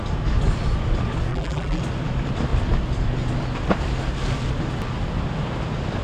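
Motorboat engine running with a low drone over wind and water noise, slowly fading.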